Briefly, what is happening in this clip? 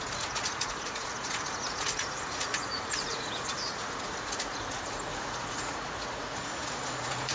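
Steady hiss of rain falling in a thunderstorm, with scattered sharp ticks of drops and a few short bird calls.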